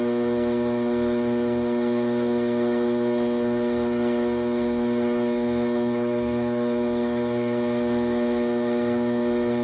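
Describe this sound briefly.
Electric potter's wheel motor humming steadily while the wheel spins.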